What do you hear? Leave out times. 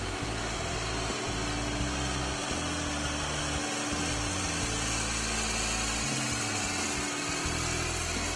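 Case IH 2188 combine's six-cylinder diesel engine running steadily as the combine drives slowly, a constant engine hum with a hiss over it.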